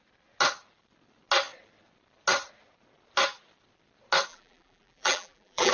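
Mechanical pendulum metronome ticking steadily, a sharp click a little under once a second. Near the end a denser, louder stretch of noise comes in.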